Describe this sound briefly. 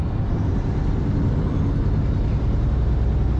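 Semi truck on the road: a steady low rumble of engine and road noise that holds at an even level.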